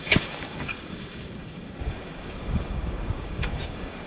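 Wind and clothing rumbling against a body-worn action camera's microphone, stronger in the second half. Two sharp clicks come through, about a third of a second in and just before the end.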